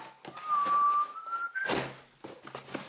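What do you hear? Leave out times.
A man whistling a wandering tune while cutting open a taped cardboard box with a knife.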